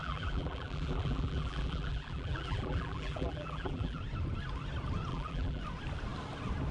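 Wind buffeting the microphone, with small waves washing in at the water's edge.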